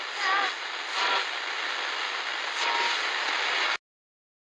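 Harsh static-like hiss with three louder surges, the first carrying a wavering, screech-like pitch. It cuts off abruptly about four seconds in, leaving dead silence.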